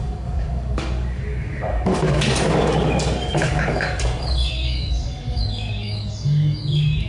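Plastic toy truck rattling and clattering as it rolls across a tiled floor, loudest from about one and a half seconds in, followed by a run of short high chirps.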